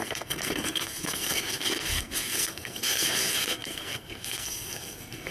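Paper pages of a handmade junk journal being turned and handled, rustling and crinkling in a run of small crackles and taps, with a longer rustle about three seconds in.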